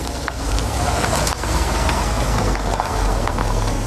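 A car driving past slowly: a steady low engine rumble and tyre noise, with a few scattered small clicks.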